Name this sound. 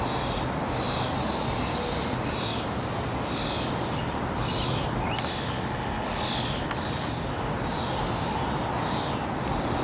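outdoor ambience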